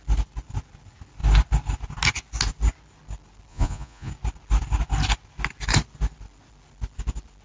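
Tarot cards being flipped off a deck one at a time and laid down on a cloth: soft slides and flicks of card stock, with a sharper snap about five and a half seconds in.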